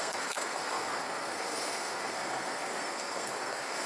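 Steady hiss of water, with a few sharp clicks in the first second, the loudest about half a second in.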